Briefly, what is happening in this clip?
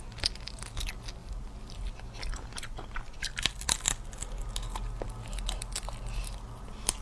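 A person eating spicy crayfish tails: close, wet chewing with lip smacks and many small sharp mouth clicks and soft crunches.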